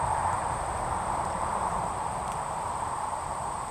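Steady chorus of insects, crickets or similar, with a thin, even high drone above it.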